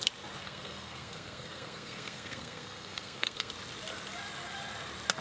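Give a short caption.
Diced potato, tomato and onion frying in a nonstick pan: a steady sizzle, with scattered sharp clicks and scrapes of utensils against the pan as the mixture is stirred and eggs are added.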